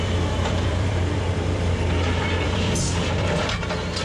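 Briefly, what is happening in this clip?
Bobcat skid steer's diesel engine running steadily while it carries and places boulders in its grapple attachment, with a few sharp knocks of rock and steel.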